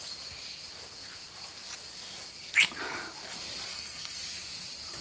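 Two people kissing: soft breathing and lip sounds over a steady high hiss, with one sharper, louder smack about three seconds in.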